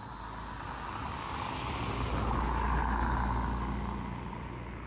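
A motor vehicle passes close by on a city street, its sound swelling to a peak about halfway and then fading, over a steady low rumble of traffic.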